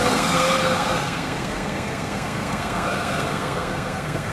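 Engine and road noise of a vehicle driving slowly along a busy market street, with the steady din of the traffic around it.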